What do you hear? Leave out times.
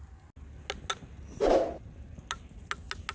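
Metal spoon and fork clicking and scraping against a metal serving tray and bowl, in a run of sharp clicks.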